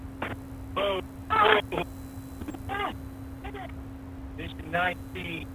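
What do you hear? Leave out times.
A steady low hum over low rumbling noise on a narrow, radio-like audio feed.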